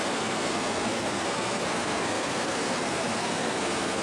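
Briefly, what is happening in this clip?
Steady rush of fast water from the mountain river in the gorge.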